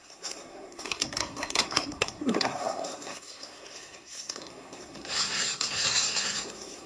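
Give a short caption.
A sheet of paper rustling and rubbing as it is worked between the slitting saw's teeth and the workpiece to touch off the saw, with scattered light clicks of hand handling.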